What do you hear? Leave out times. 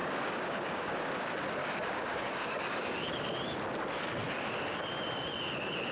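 Steady wind rushing across the microphone.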